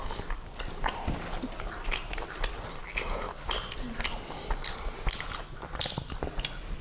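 Two people eating chicken curry and rice with their hands: irregular soft clicks of chewing and mouth sounds, mixed with fingers working food on the plates.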